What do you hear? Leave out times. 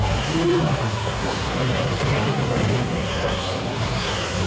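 1/10-scale electric stadium trucks with 13.5-turn brushless motors racing on an indoor carpet track: motors whining up and down in pitch, tyres scrubbing, and repeated thuds as trucks land off jumps.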